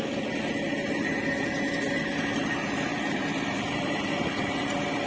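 A river boat's engine running steadily during a crossing: a constant drone with a faint high whine above it.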